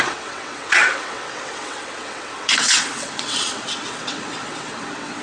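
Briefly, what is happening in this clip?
A few sharp clicks and knocks from handling an electric kettle and a glass cup on a counter.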